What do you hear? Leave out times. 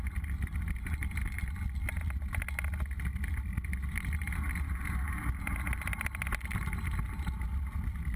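A mountain bike rolling over a dry dirt trail, heard from a camera mounted on the rider or bike: a steady rumble of tyres and rushing air on the microphone.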